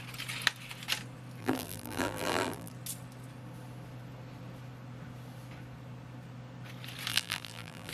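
Aluminium foil pack crinkling and rustling in short bursts as it is handled on a metal baking sheet, the longest burst about one and a half seconds in and another near the end, over a steady low hum.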